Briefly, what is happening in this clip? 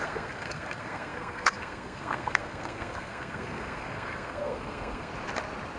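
Calm sea water lapping and sloshing against shoreline rocks, with a few sharp clicks and knocks scattered through it.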